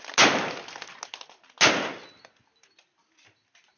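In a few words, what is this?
bang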